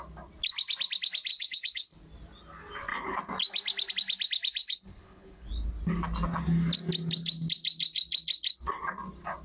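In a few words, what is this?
prinia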